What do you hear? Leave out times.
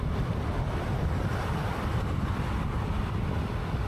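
Street traffic: vehicle engines running and passing, with a steady low rumble.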